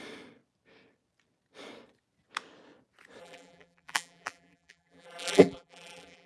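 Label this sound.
breathing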